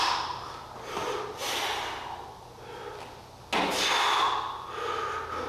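A person breathing hard close to the microphone: sharp, loud, forceful exhalations about every one to two seconds, the breathing of someone straining through repetitions of a heavy lift.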